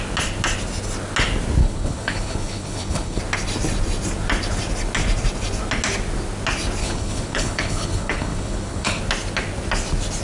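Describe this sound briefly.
Chalk writing on a blackboard: irregular quick taps and short scratchy strokes as letters are written, over a low steady hum.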